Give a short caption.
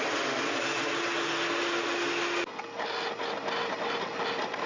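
Loud, steady rushing noise of shop power tools running. After a sudden cut, a drill press boring into wood.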